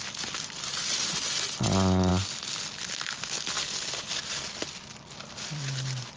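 Plastic bubble wrap crinkling and rustling as hands unwrap it, with a short hum of a voice about one and a half seconds in.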